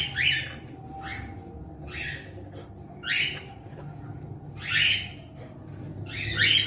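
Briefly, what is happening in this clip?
Cockatiels squawking.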